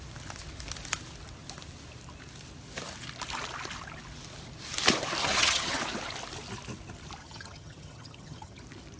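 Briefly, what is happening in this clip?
Shallow stream water sloshing and trickling around a person wading through it.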